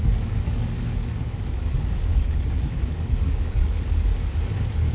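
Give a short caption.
Steady low rumble of a car driving on a rain-soaked highway, heard from inside the cabin, with rain hitting the windshield.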